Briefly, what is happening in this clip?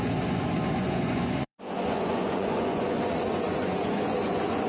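Tractor-driven wheat thresher running at full speed: a loud, steady machine noise of the beating drum and fan together with the tractor engine.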